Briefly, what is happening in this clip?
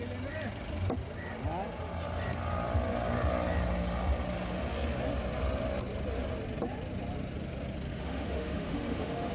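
A motor vehicle's engine running steadily nearby, with a few sharp knocks scattered through, likely a knife striking the wooden cutting board as the tuna is cut.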